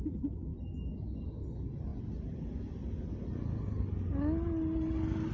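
Steady low rumble of distant traffic. Over it come three quick, short low calls right at the start and one longer low call near the end that rises, then holds steady for about a second.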